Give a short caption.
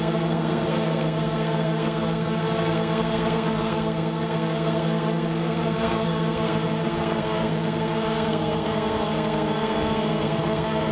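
DJI Phantom 2 quadcopter's electric motors and propellers in flight, a steady multi-pitched buzzing hum that shifts slightly in pitch now and then, heard from the camera mounted on the drone itself.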